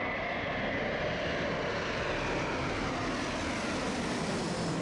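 Airbus A350 jet airliner flying low overhead, its Rolls-Royce Trent XWB turbofans making a loud, steady rushing roar. A whine in the engine noise falls in pitch as the aircraft passes overhead.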